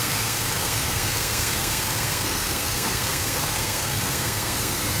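Wet onion masala paste frying in a kadai over a gas burner, a steady hiss with a low hum underneath, as the paste cooks down and the onion's water boils off.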